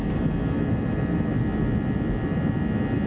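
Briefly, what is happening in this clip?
Airbus airliner's twin jet engines at takeoff thrust, heard from inside the passenger cabin as a loud, steady rumble with a whine of steady tones over it, while the aircraft lifts off and climbs.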